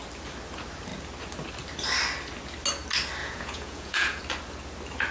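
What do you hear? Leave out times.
Chopsticks and spoons clinking and tapping against ceramic bowls and plates during a meal, in irregular, scattered clicks with a few louder knocks.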